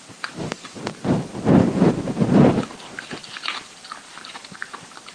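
A dog chewing baby carrots: a run of loud, irregular crunches from about a half to two and a half seconds in, then fainter, scattered chewing clicks.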